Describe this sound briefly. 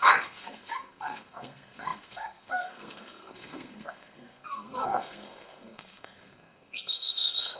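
Young Border Collie puppies yelping and squealing while they play-fight.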